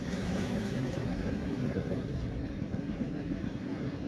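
Empty steel coil cars of a freight train rolling past, their wheels giving a steady rumble on the rails.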